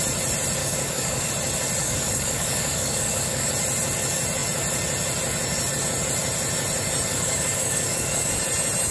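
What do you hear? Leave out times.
6.7 Cummins turbocharged inline-six diesel idling steadily shortly after a cold start at 1°F, heard at the exhaust tip.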